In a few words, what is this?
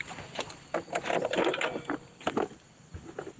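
handling noise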